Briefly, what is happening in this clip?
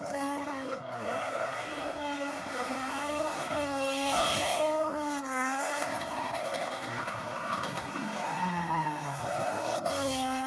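Cars drifting in tyre smoke: engines revving up and down in waves while the tyres squeal.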